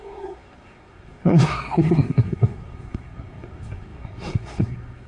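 A newborn baby lets out a short, sudden vocal noise about one and a half seconds in, its pitch rising and then falling, followed by a few softer short sounds.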